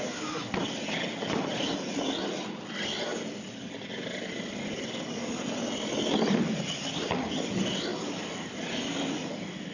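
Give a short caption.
Radio-controlled monster truck driving hard: its electric motor whining and revving up and down, with tyres scrubbing on concrete.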